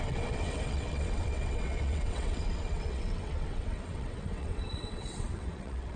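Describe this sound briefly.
Washington Metro train running in through the tunnel and braking to a stop at the platform.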